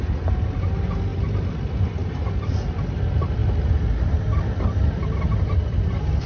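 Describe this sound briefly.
Safari jeep's engine running, a steady low rumble heard from inside the vehicle.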